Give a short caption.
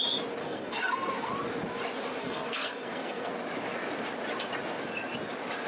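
White Pass & Yukon narrow-gauge passenger coaches rolling past.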